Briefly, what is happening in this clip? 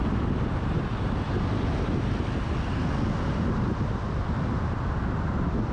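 Steady low rumble of road and wind noise from a car driving along a city avenue.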